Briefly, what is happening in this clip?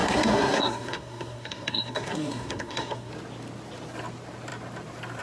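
Brother CS7205 computerized sewing machine stitching through fabric.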